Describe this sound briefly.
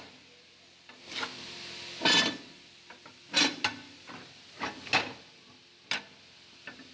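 Steel machine parts knocking and clinking as they are handled and fitted, over a steady hiss.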